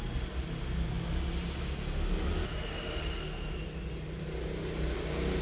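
A steady low rumble of background noise, with no clear sound from the work itself.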